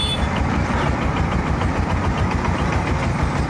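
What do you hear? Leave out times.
Marksan K-BOS MS1200 combine harvester running steadily while harvesting rice.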